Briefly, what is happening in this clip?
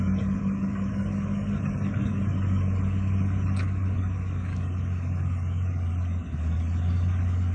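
Bulldozer's diesel engine running steadily under load, its low drone dipping briefly several times.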